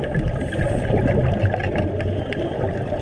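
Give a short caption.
Underwater sound on a scuba dive: a steady rushing rumble with gurgling from a diver's exhaled bubbles.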